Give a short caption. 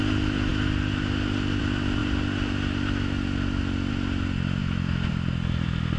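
An engine running steadily.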